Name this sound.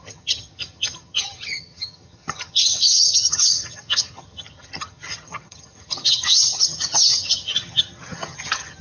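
monkey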